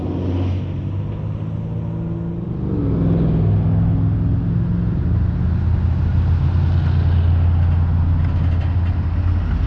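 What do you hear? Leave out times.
Heavy diesel trucks driving past on a town road, engines running under load with tyre and traffic noise.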